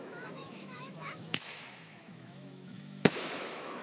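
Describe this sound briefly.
Fireworks going off in a steady sequence.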